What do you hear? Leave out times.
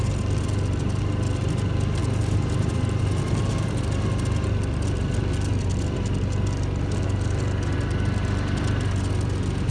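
Yamaha Rhino side-by-side's engine running under way at a steady speed, its drone holding one pitch throughout.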